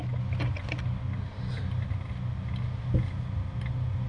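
A steady low rumble, with a few light clicks in the first second and one more about three seconds in, as a wrench works the bolts joining the driveshaft to the pinion yoke.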